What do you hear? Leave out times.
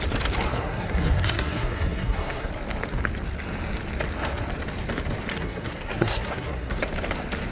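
Wind buffeting a GoPro's microphone.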